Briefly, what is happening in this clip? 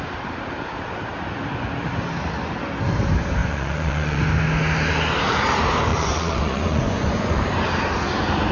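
Passing road traffic.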